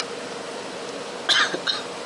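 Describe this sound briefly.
Sharp clicks and snaps of a mobile phone's plastic housing and frame being handled and pried apart: a single click, a quick double click.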